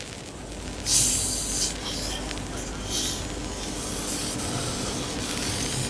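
Kitchen knife being sharpened on a whetstone: the blade scrapes across the stone in a series of strokes, the first and loudest about a second in.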